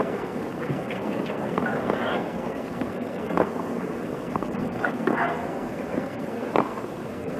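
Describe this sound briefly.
Tennis rally heard on a TV broadcast.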